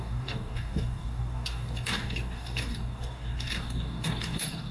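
Small metal clicks and taps from a steel trampoline enclosure pole being fitted against the trampoline's metal frame leg, with one sharper knock about four and a half seconds in, over a steady low hum.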